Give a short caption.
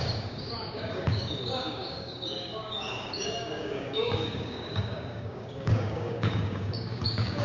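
Basketball bouncing on a hardwood gym floor, with many short, high sneaker squeaks from players cutting and defending, echoing in a large gym.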